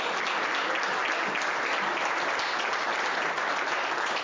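A church congregation applauding, loud and steady.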